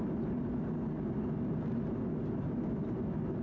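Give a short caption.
Steady cabin noise inside an Airbus A310-300, a constant low rumble of engines and airflow with no change in level.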